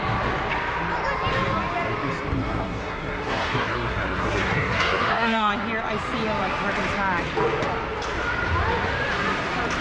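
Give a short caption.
Youth ice hockey game ambience: indistinct voices of spectators and players across the rink, with occasional sharp knocks of sticks and puck on the ice and boards.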